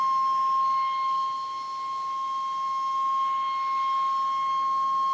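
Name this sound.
steam whistle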